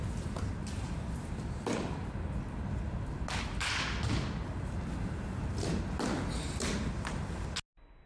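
Sharp, irregular smacks of baseballs hitting catchers' mitts, about eight of them, some in quick pairs, over a steady low rumble. The sound cuts off suddenly just before the end.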